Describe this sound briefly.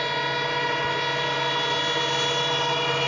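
EMD WDP4B diesel locomotive approaching at speed over a steady engine drone.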